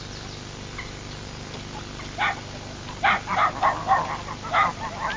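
Waterfowl honking in a quick, uneven run of calls that starts about two seconds in and is thickest a second later. A few small bird chirps come earlier, and a steady low hum runs underneath.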